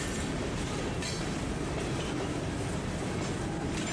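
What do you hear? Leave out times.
Freight cars rolling past at close range, a steady rumble of steel wheels on rail with scattered clicks and clatter over the joints.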